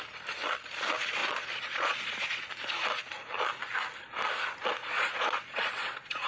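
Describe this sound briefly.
Shaved ice coated in matcha powder being crunched between the teeth, close to a clip-on microphone.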